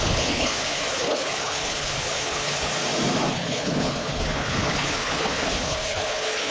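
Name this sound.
pressure washer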